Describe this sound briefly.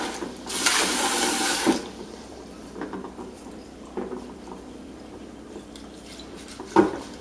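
Kitchen tap running into a stainless steel pot of rice, with a brief break.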